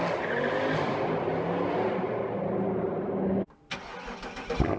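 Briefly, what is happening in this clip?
Mercedes C63 AMG's 6.2-litre V8 under hard acceleration in an underpass.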